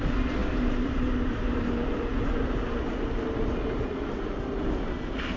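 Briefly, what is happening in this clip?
Mountain bike riding noise.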